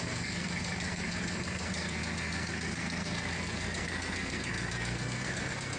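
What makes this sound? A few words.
car engine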